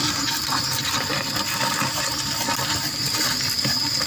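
Red palm weevils crawling over one another in a plastic container: faint scratching and scattered light ticks, with a few sharper clicks, over a steady high-pitched hum and hiss.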